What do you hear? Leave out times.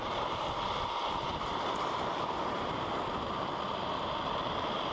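Wind buffeting the microphone, mixed with the hard plastic rear wheels of drift trikes scraping and sliding over asphalt at speed downhill. The noise is loud and steady throughout.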